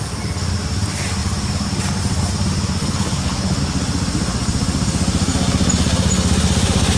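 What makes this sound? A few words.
vehicle engine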